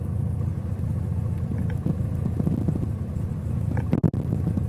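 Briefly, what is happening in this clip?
Kitfox light aircraft's engine and propeller running steadily at low power, a low rumble heard from inside the cockpit.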